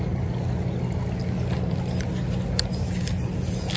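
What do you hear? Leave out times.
Steady low rush of a flowing creek.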